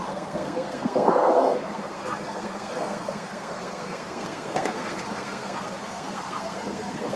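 Greylag geese honking: one short call about a second in and another near the end, over steady background hiss.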